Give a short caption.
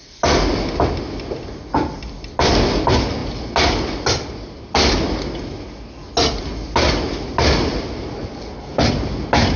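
Hammer blows on the collision-damaged rear body metal of a Hyundai Sonata being straightened: some twenty sharp metallic strikes at uneven intervals, each ringing briefly.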